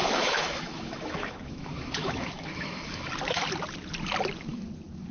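Rustling and handling noise from hands working a fishing line and rigging a float, with a few sharp clicks.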